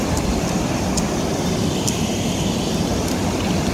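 River water rushing through the sluice gates of a weir, a steady low-pitched noise.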